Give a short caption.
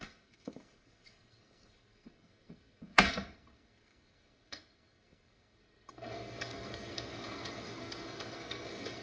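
Jenn-Air dishwasher door pushed shut with a few light clicks.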